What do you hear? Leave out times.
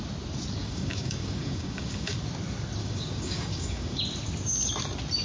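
Ratchet and cap socket snugging up an oil filter housing cap.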